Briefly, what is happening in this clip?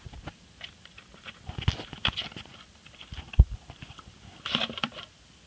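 Irregular light taps, clicks and scratches of a kitten's claws on a wooden magazine rack with a wicker handle as it clambers about.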